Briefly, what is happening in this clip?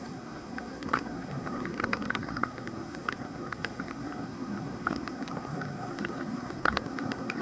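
Rain heard from inside an action camera's sealed waterproof housing: a steady muffled hiss with frequent irregular sharp taps of raindrops hitting the plastic case.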